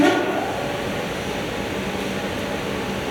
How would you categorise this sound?
Sound effects > Other mechanisms, engines, machines